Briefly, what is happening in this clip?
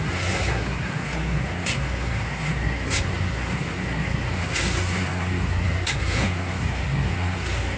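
A steady low engine hum with scattered short knocks and clanks.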